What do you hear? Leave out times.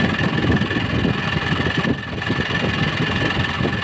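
A small engine on board an outrigger fishing boat running steadily at idle, loud and unbroken, with a steady high whine over its low chugging.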